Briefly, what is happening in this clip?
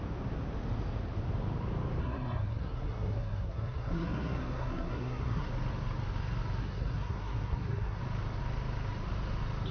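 Street traffic noise: a steady low engine rumble and road noise from passing vehicles.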